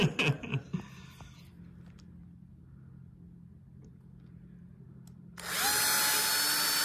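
Cordless drill spinning up and running for about two seconds near the end, its motor whine rising then holding steady, as the bit drills a little deeper into the head of a solid aluminium rivet to drill it out.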